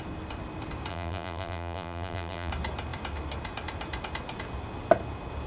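Rapid light metallic clicking from the rocker arms of a Honda GC160 engine's valve train being worked by hand, about five clicks a second, with one louder knock near the end. The clicking is play in the valve train, which the mechanic takes for a noisy valve out of adjustment.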